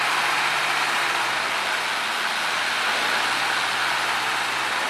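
Engine of a vintage Mercedes-Benz saloon running at low revs as the car creeps forward, a steady low hum, over a steady wash of echoing background noise in a large hall.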